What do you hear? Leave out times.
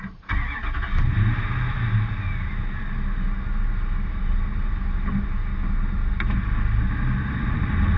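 A few clicks and knocks.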